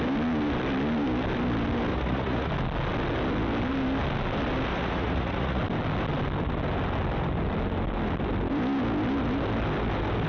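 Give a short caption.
Motocross motorcycle engine heard onboard, very loud, its revs climbing and dropping again and again as the rider accelerates, shifts and backs off through the track's turns.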